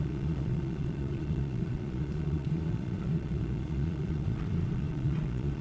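Room tone: a steady low hum with faint background hiss.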